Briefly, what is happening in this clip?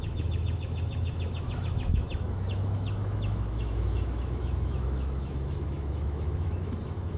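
Honeybees humming steadily around an open hive as its frames are worked.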